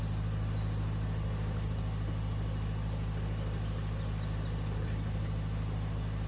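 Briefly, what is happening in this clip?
Narrowboat's inboard diesel engine running steadily while the boat cruises at a slow walking pace: a constant low hum that does not change in pitch or level.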